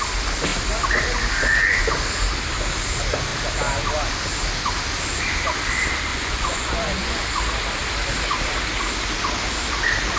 Menghu Rd., Xizhi Dist., New Taipei City - Birds singing
Birds singing, Frog calls, Cicada sounds, The aircraft passing through, Binaural recordings, Sony PCD D50 (soundmap 20120716-24,25,27)
New Taipei City, Taiwan, 16 July, 08:27